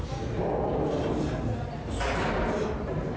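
Gym sounds: low voices and, about one and a half seconds in, a short noisy burst.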